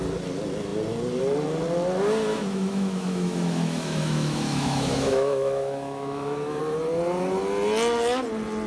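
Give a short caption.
Motorcycle engine running hard while riding, revving up and easing off again and again. Its pitch climbs and drops several times.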